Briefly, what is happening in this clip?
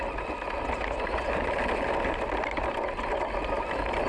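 Axial Deadbolt RC trail truck driving over snow and dirt, heard from a camera mounted on the truck: its electric motor and geared drivetrain whine steadily over a constant rattle of the chassis and tyres.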